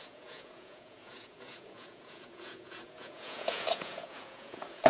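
Small bristle brush scrubbing thinner over a motherboard's CPU socket: quick, light brushing strokes, several a second.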